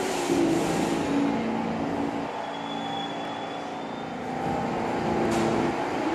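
R46 subway train moving along the platform: steady wheel-on-rail noise and traction-motor whine. The whine's pitch falls about half a second in and rises again near the end as the train picks up speed.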